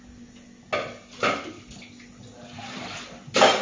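Dishes and kitchenware clattering as they are handled at the counter: two knocks about a second in and a louder clatter near the end.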